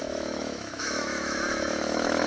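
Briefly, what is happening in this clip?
Single-cylinder four-stroke Lifan 250 pitbike engine under way, revving up and down with the throttle and gear changes, with a few brief throttle-offs.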